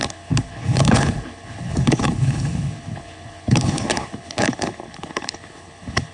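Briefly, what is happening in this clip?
Handling noise from a handheld camera being carried and set down.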